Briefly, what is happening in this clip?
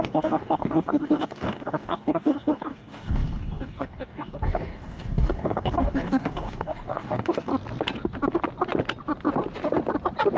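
Meat chickens clucking in a red plastic poultry transport crate, many short calls one after another.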